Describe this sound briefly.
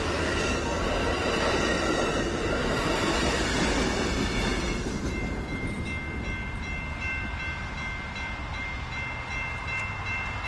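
Amtrak passenger train passing close by at a grade crossing, its cars' wheels rumbling and clacking over the rails.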